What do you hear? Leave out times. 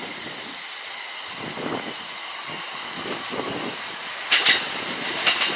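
JR East electric train on the Joban Line approaching and passing close by at speed.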